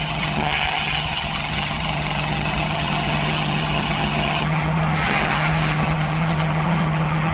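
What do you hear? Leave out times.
Swaraj 855 tractor's diesel engine running under load, driving a PTO-powered shredder-pulverizer, with a steady hum and repeated rough bursts of shredding as coconut fronds are fed in. The hum steps in pitch and breaks off several times.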